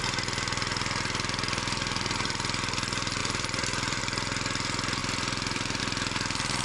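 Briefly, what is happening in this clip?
Honda walk-behind tiller's small four-stroke engine running steadily under load, its tines churning through dry grass and soil.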